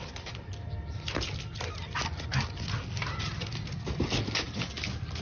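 Labrador retriever splashing and pawing about in a shallow puddle on concrete: a string of short splashes and taps, the sharpest about a second in.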